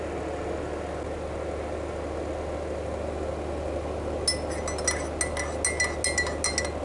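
A metal teaspoon stirring coffee in a mug, clinking against the mug's side about a dozen times in the last three seconds. A steady low hum sits underneath.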